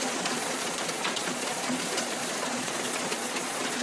Heavy rain on an open window with decreasing intensity during a late summer thunderstorm. South Yorkshire, England August 2017. Recorded with voice recorder on a Samsung Galaxy S8 smartphone and edited in Adobe Audition.